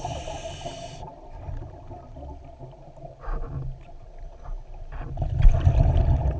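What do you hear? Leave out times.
Scuba diver breathing through a regulator underwater.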